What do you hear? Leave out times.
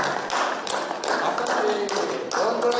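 A few people clapping their hands after a performance.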